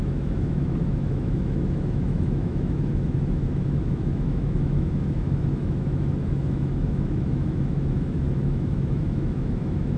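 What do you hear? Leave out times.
Cabin noise of a Boeing 767-300ER on final approach: the steady drone of its twin jet engines and the airflow over the fuselage, with a steady low hum.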